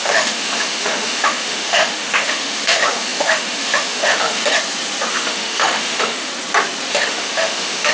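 Chopped peppers, onions and minced garlic sizzling in a little oil in a skillet while a spoon stirs them, scraping the pan in quick strokes about two a second over the steady hiss of frying.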